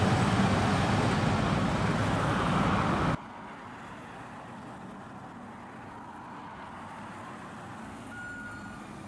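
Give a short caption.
Heavy articulated lorries driving past on a road, engine and tyre noise.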